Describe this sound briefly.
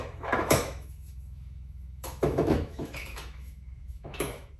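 Metal clunks and clicks as the portafilter of a Sage espresso machine is handled and locked into the group head, about five short knocks in all.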